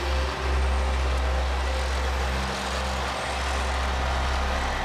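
Asphalt paver's diesel engine and machinery running steadily at close range: a loud, continuous low drone with a broad mechanical clatter above it.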